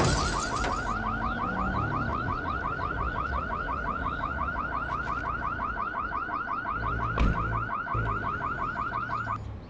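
Car alarm sounding in a rapid, even, warbling chirp that stops shortly before the end. A single sharp thump sounds about two-thirds of the way through.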